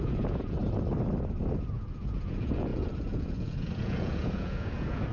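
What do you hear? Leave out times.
Valtra Q285 tractor's 7.4-litre diesel engine running with a heavy, steady low rumble.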